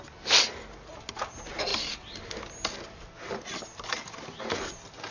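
Screwdriver prying the lid off a metal gallon paint can, working around the rim: a run of irregular clicks and scrapes, with a louder scrape about half a second in.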